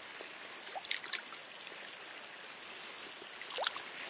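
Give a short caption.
Shallow river water running steadily, with occasional small splashes and knocks as a brown trout is held and released in the current.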